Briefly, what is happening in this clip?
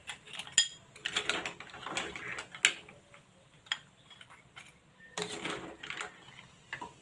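Metal spoon clinking and scraping in a pan of cooked mussels, with the shells knocking together as they are stirred and scooped out. The clatters are irregular.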